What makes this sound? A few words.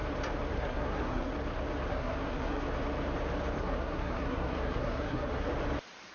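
tractor engine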